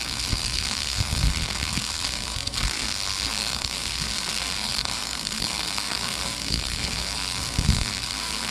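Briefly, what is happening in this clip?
MIG welding arc from a YesWelder Firstess MP200 laying a continuous bead on 1/8-inch mild steel.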